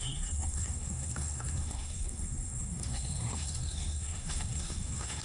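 Cut snake gourd and potato pieces being washed by hand in a steel bowl of water, with water sloshing and scattered clicks of pieces knocking together and against the bowl.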